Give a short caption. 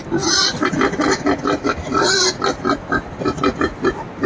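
A wild boar eating porridge.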